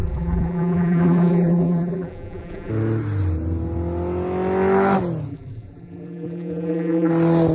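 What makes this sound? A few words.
car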